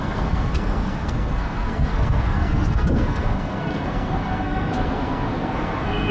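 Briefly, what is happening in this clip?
City street traffic noise: a steady wash of cars passing on a multi-lane road.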